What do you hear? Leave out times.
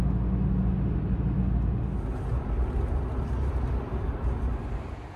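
Toyota Tacoma pickup truck driving at highway speed, heard from inside the cab.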